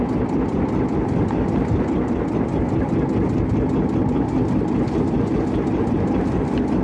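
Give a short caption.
Small fishing boat's engine running steadily at idle, with a fast, even firing beat.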